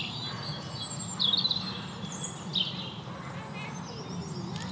Mile End, Colchester, Essex, UK - Highwoods Country Park
People on a walk, birds, trucks.